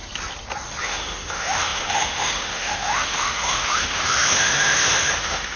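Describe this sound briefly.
Radio-controlled car driving over ice and snow: a steady mechanical whirr from its motor and gears.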